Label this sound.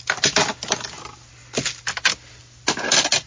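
acrylic block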